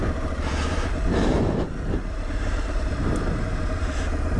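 Aprilia Tuareg 660's parallel-twin engine running steadily at low revs as the motorcycle rolls slowly down a slippery snow-covered trail.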